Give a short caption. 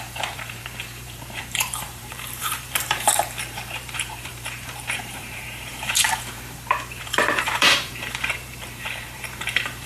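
Close-miked chewing of sauce-coated king crab and lobster meat, with mouth sounds and fingers handling the shells and meat.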